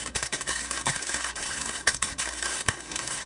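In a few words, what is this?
welder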